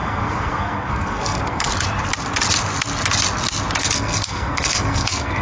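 Handling noise: a run of irregular sharp clicks and crackles close to the microphone, starting about one and a half seconds in and stopping near the end, over a steady outdoor hiss.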